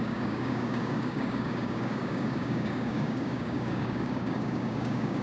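Heavy engine running steadily: a constant low hum under a dense rumble.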